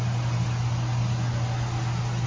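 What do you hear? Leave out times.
A steady low mechanical hum, unchanging throughout.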